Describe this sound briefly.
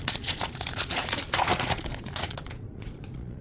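Foil wrapper of a Panini Select football card pack being torn open and crinkled by hand.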